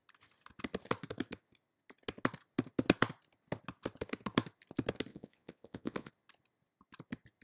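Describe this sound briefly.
Typing on a computer keyboard: quick runs of clicking keystrokes with short pauses between them.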